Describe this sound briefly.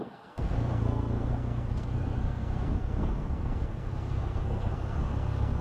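BMW R1200GS flat-twin (boxer) engine running steadily at cruising speed while riding, with wind noise on the helmet-camera microphone.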